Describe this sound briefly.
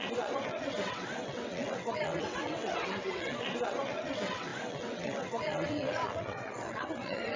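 Many people chatting at once: overlapping conversations from several groups, a steady hubbub of voices.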